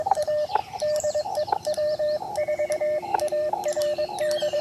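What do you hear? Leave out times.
Elecraft KX2 transceiver's CW sidetone: a single steady mid-pitched tone keyed on and off in Morse code characters.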